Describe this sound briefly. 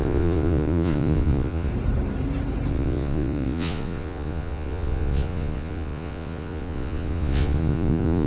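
Inside a NovaBus LFS CNG city bus: its Cummins L9N natural-gas engine and Allison six-speed automatic transmission, with a steady low rumble under a whine. The whine falls as the bus slows.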